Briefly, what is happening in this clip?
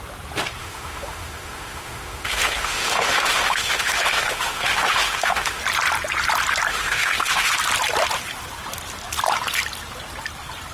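Wild leeks being swished and rinsed in a shallow creek.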